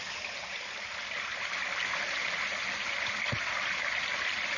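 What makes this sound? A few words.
stream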